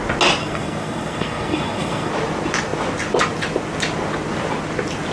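A few light, irregular clicks of metal forks against plates during a meal, the clearest about half a second in and a small cluster around three to four seconds, over quiet room tone.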